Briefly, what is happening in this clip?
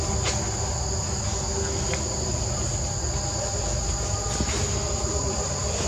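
Steady high-pitched insect chorus, an unbroken outdoor drone of crickets or similar insects.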